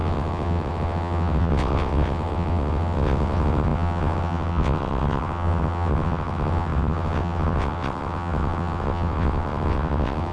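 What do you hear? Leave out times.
Steady road and traffic noise from a moving vehicle, with wind rushing on the microphone.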